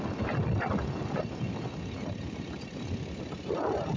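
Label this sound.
car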